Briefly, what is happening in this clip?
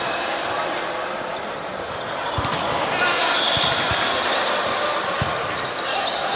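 Indoor volleyball being played: sharp slaps of hands hitting the ball and the ball bouncing on the court, sneakers squeaking on the sports floor again and again, and players' voices calling out over a constant babble.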